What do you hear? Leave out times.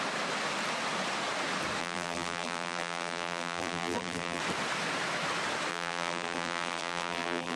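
Steady rush of a rocky jungle stream pouring over boulders and small cascades.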